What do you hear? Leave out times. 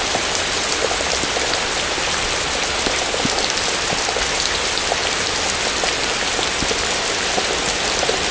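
Heavy rain with hail, a steady hiss of downpour with many sharp ticks of hailstones striking the wet ground and leaves.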